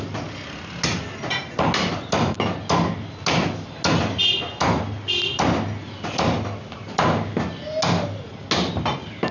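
Heavy meat cleaver chopping through a strip of mutton into a round wooden butcher's block, blow after blow at roughly two a second.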